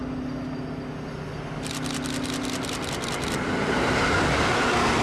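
A vehicle running with a steady hum, a rapid run of sharp high clicks about one and a half seconds in, then growing louder over the last second and a half.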